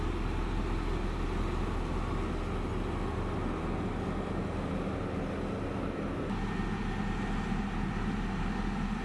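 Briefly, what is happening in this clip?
Heavy diesel engines of earthmoving machines, a motor grader grading loose soil, running steadily. Part-way through, the sound changes abruptly to a different steady engine note, with the grader and a road roller running together.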